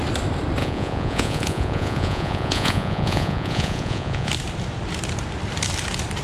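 Footsteps crunching and snapping through dry leaf litter and twigs, irregular crackles over a steady low rushing.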